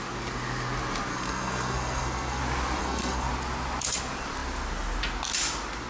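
A screwdriver working the screw out of a PS3 Slim's optical drive, giving a few sharp metallic clicks and taps in the second half, over a steady low background hum.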